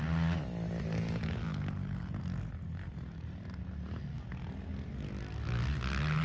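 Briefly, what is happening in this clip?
Several racing quad (ATV) engines revving on a motocross track, their pitch rising and falling as the riders work the throttle.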